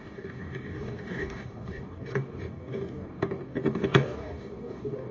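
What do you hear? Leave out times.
Socket wrench tightening the clutch pressure-plate bolts on a motorcycle engine.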